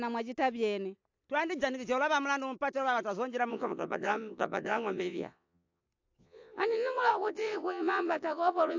Kariyangwe, Binga, Zimbabwe - Playing Chilimba...
Chilimba is a traditional form of entertainment among the Batonga. Playing Chilimba involves a group of people, often women, in joyful singing, drumming and dancing. The lyrics of the Chilimba songs may however also contain teachings, such as here, “don’t fall in love with a married person”.
In contemporary Chitonga, the word “chilimba” also means “radio”.